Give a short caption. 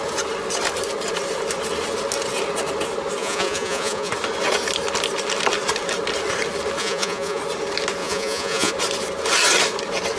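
Cardboard parcel being cut open with a pocket knife and handled.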